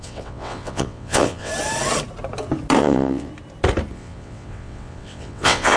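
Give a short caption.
Handling noise as the sheet-metal front cover is taken off an industrial AC drive: scattered scrapes, clicks and a few sharp metallic knocks.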